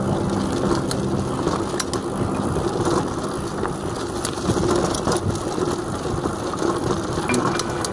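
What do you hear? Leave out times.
Mountain bike rolling fast over a rough dirt and gravel track: a steady rush of tyre noise on loose ground with irregular clicks and rattles from the bike's chain and frame.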